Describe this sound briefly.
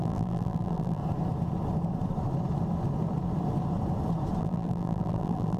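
Cabin noise inside a Boeing 777-300ER airliner in flight near the top of descent: a steady low drone of the engines and the rushing airflow, unchanging throughout.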